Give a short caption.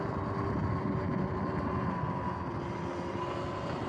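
Electric dirt bike's motor whining while riding.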